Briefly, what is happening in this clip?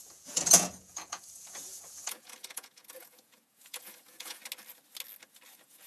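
Hand tools working a snowmobile's engine mount nuts: irregular metallic clicks, clinks and knocks of a socket wrench and breaker bar on the bolts, with a few louder clunks.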